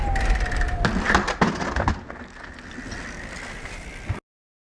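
BMX bike on concrete: a scrape whose pitch slides down, then a cluster of hard knocks as the bike comes down, then the tyres rolling with a thin steady whine until the sound cuts off abruptly near the end.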